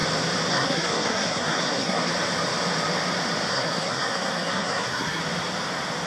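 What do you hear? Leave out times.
Limited express Shimanto diesel multiple unit pulling out of the station.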